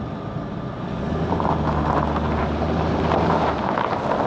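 Chevrolet Corvette's V8 engine pulling away at low speed, with tyres crunching over gravel. The engine hum comes up about a second in and drops away about a second before the end.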